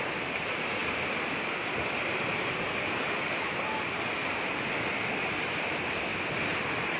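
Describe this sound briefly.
Swollen, fast-flowing flood river running in a steady rush of water noise, its muddy current churning into white standing waves.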